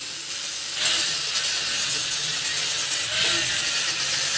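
Handheld angle grinder with an abrasive disc grinding along a welded metal exhaust pipe: a steady, high hiss of disc on metal that gets louder about a second in as it bites harder.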